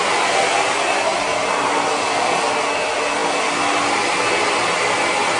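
Handheld hair dryer blowing steadily on wet hair: an even rush of air with a faint motor hum.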